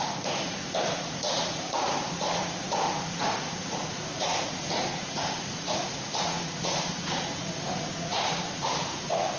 Bunyi no.12 orang buka pintu ver2
Somebody open door
door, open, opening, doors